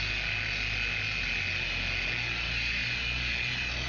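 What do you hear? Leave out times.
Random orbital polisher with a velvet finishing pad running steadily on a car's painted panel, a constant whine over a low pulsing hum. This is the final, finest polishing stage that levels orange peel in fresh clear coat.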